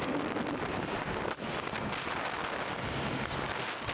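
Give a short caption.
Steady, loud wind noise buffeting the microphone of a camera held by a rider on a moving motorcycle, with the motorcycle's engine running low underneath at road speed.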